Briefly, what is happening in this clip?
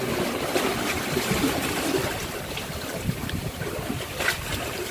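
Sea water lapping against shoreline rocks, with wind buffeting the microphone in an irregular low rumble and a few faint ticks.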